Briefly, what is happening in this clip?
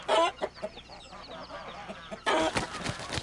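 A rooster crowing.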